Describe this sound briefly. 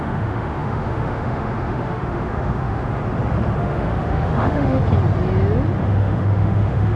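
Continuous outdoor background noise.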